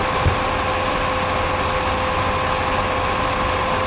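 Steady hiss of room tone and recording noise with a faint steady hum, and a few small clicks in the first half-second.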